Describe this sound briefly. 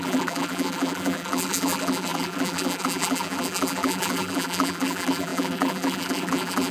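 USCutter vinyl cutter plotting a test pattern: its stepper motors drive the carriage and paper rollers back and forth in a steady, rapidly pulsing mechanical whirr.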